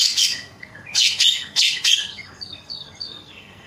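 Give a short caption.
Javan myna calling loudly: bursts of rapid, harsh chattering notes alternating with runs of short whistled notes that slide in pitch, with brief pauses between phrases.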